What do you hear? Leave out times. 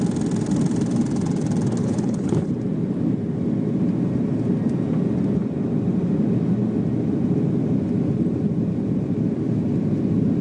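Boeing 737 taking off and climbing, heard inside the cabin from a window seat over the wing. Its CFM56 turbofan engines at high thrust make a loud, steady low rush and rumble.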